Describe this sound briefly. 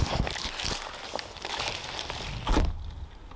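Footsteps and clothing rustle of a person walking quickly through low leafy ground cover, with two heavy footfall thuds.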